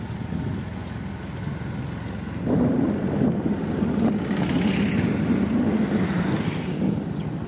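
Motorcycle engine running under way, growing louder about two and a half seconds in as the bike pulls onto the smooth road.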